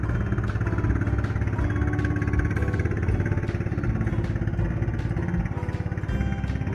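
Small boat engine running steadily with a low, even drone.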